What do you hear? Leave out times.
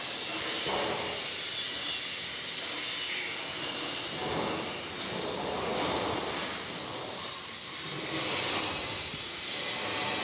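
Steady, loud hiss of workshop background noise, with a few faint knocks.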